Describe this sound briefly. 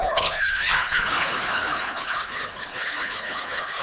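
Slapstick fight blows.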